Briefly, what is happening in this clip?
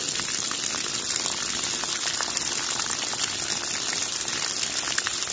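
Garden hose water running steadily and splashing onto the ground, from a spray nozzle pushed against one heater hose and from the other heater hose pouring out rusty water as the heater core is flushed.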